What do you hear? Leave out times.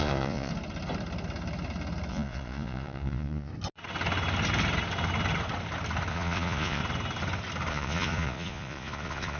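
Tractor diesel engines running across several cut-together shots.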